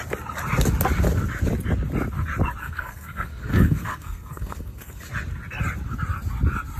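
Dogs making noise while playing: irregular short sounds over a low rumble.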